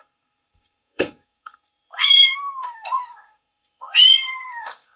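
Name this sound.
kitten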